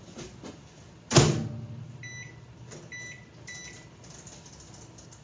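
Microwave oven door shut with a sharp knock about a second in, then three short high beeps from its keypad as the cooking time is set.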